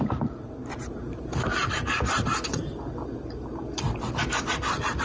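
Chef's knife slicing raw chicken breast into strips on a wooden cutting board: the blade sawing back and forth through the meat and scraping and tapping on the wood in a run of short strokes, busiest about four seconds in.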